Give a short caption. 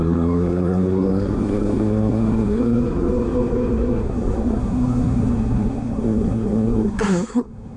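Benelli TNT 600i inline-four motorcycle with an IXIL aftermarket exhaust, ridden under way. The engine note climbs and drops with throttle and gear changes several times.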